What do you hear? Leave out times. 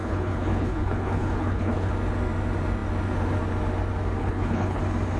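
New Holland C185 compact track loader's diesel engine running steadily under load, heard from inside the cab, as it powers a hydraulic snowblower that is throwing snow.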